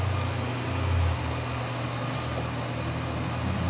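Steady low hum with an even hiss: background room noise such as a fan or air conditioning.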